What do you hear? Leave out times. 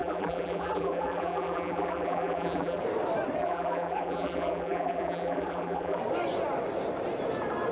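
Boxing arena crowd: a steady din of many voices talking and calling out at once.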